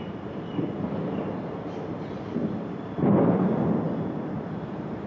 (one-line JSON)
{"title": "Rao Tularam Marg, West End Colony, Block C, Vasant Vihar, New Delhi, Delhi, India - 16 Concrete Fall", "date": "2016-02-18 10:13:00", "description": "Recording of a distant motorway construction sounds.", "latitude": "28.57", "longitude": "77.16", "altitude": "243", "timezone": "Asia/Kolkata"}